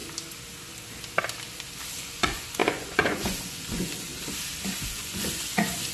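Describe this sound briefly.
Julienned carrots sizzling in hot oil in a wok as they are tipped in and stirred, with a wooden spoon scraping and knocking against the pan several times.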